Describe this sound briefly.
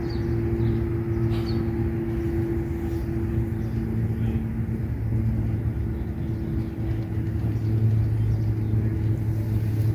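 Steady low rumble and hum of a running engine or machine.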